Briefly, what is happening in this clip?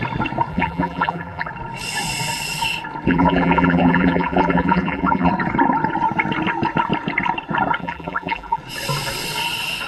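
Scuba diver breathing through a regulator underwater.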